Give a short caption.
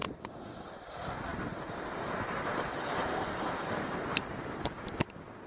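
Wind noise on a helmet camera's microphone and the hiss of a board sliding and carving through snow, swelling and fading in long waves with the turns.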